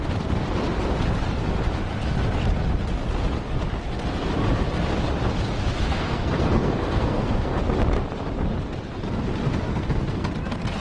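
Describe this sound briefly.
Wooden roller coaster train rumbling and clattering along freshly re-tracked wooden track, heard from a seat on the moving train.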